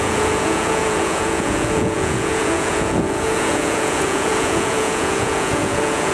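A small fishing boat's engine running at a steady hum, under a wash of wind on the microphone and surf.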